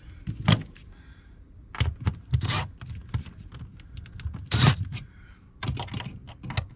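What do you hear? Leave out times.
A Milwaukee cordless drill-driver runs in a few short bursts, driving the screws that hold a GFCI receptacle into its box. Between the bursts come clicks and light metallic rattles from handling the receptacle and its screws.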